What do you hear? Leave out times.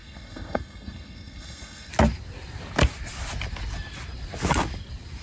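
Pocket items (wallet, phone in its case, metal flashlight) being set down one at a time on a wooden slatted table, making about six separate knocks and clacks.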